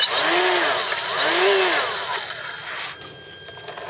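Electric motor of a Parkzone Corsair RC plane throttled up and back down twice in quick succession. Each time a whine rises and falls over the rush of the spinning propeller, then dies away about three seconds in.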